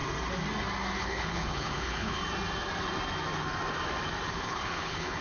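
Small electric motors and propellers of several indoor RC model planes flying at once, a steady buzz with faint tones that shift up and down as throttle and distance change.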